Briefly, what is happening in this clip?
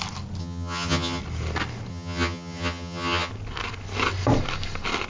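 Crisp chocolate ice-cream cone being bitten and chewed with scattered crunches.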